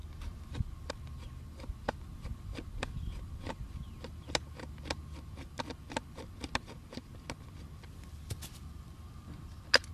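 Handling noise from a handheld camera held close to a mower deck: irregular sharp clicks and taps, about two or three a second, over a low rumble, with one loud sharp click near the end.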